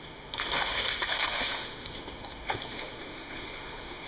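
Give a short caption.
A hooked grilse, a young Atlantic salmon, splashing at the surface of the river.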